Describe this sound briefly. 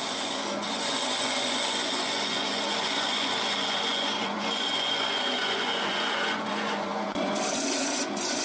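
BURT wood lathe running with a steady motor hum while a hand-held turning chisel cuts the spinning wooden vase blank: a continuous scraping of steel on wood with shavings tearing off.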